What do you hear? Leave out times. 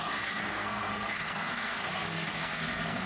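Valve seat cutting machine running a seat cutter into a valve seat of a Jaguar X300 cylinder head: a steady motor hum with a gritty cutting hiss as metal chips are shaved off.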